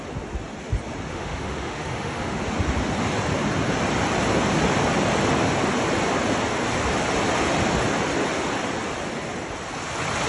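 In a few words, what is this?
ocean surf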